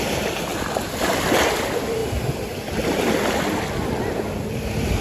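Waves washing in, with wind buffeting the microphone; the noise of the water swells and fades.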